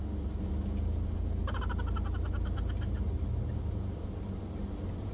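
Inside a moving vehicle on a snow-covered road: a steady low rumble of engine and tyres with a faint hum. About two seconds in, a brief buzzy rattle of rapid clicks lasts about a second.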